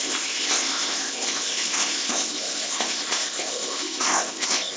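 Chopped onion, green chillies and curry leaves sizzling in hot oil in a metal kadai, while a metal ladle scrapes and clinks against the pan as they are stirred.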